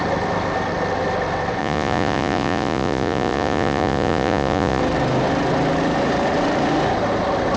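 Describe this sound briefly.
Go-kart's small single-cylinder petrol engine running at speed. Its pitch slowly rises and falls several times as the kart accelerates and eases off through the track's curves.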